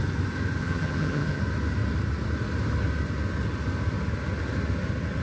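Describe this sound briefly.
Claas Lexion combine harvester running steadily at work.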